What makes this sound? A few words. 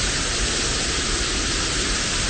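waterfall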